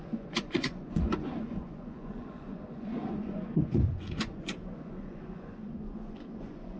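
Overhead cabinet door in a camper van being handled: a run of sharp clicks from its knob catch as it is opened, then a louder knock about four seconds in as a door is shut, followed by two more clicks.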